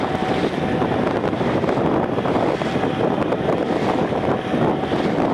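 Steady rush of wind buffeting the microphone, mixed with water washing past the hull of a fishing canoe under way.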